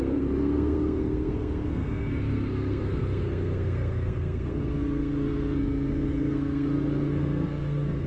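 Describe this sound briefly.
A motor vehicle's engine driving up a hill grade, heard close up. Its pitch rises and dips again and again as it accelerates, eases off and changes gear.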